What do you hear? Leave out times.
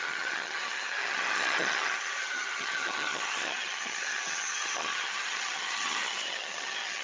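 GBRf Class 66 diesel locomotive.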